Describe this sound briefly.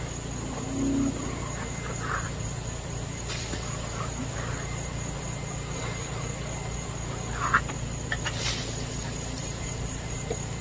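Steady high-pitched trill of insects such as crickets, with a low hum underneath. A few light clicks and knocks come as the ladder and the metal-guarded gutter are handled.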